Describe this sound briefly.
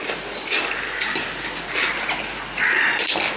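Close-up eating sounds: wet chewing and mouth smacks, with fingers mixing rice against a steel plate, heard as a scatter of short soft clicks and squishes.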